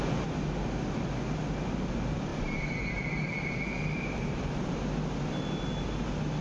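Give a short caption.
Moscow metro train running: a steady loud rumble of wheels and rails.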